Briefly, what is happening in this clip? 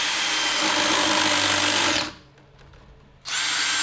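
Yellow cordless drill/driver running under load into a wooden frame: a short blip.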